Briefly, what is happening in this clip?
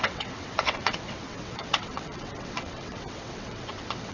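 Small sharp plastic clicks and taps from hands working behind the front wheel-arch liner of a VW Golf IV at the side indicator. They come irregularly.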